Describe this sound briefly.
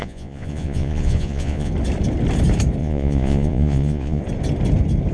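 Downhill mountain bike ridden fast down a dirt trail, heard from a helmet-mounted camera: a dense rumble of wind on the microphone and tyres on dirt.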